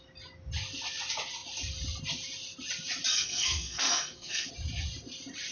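Pot of chicken tinola broth heating on the stove, starting about half a second in to hiss and crackle as it comes up toward a boil. There is one sharp click about three and a half seconds in.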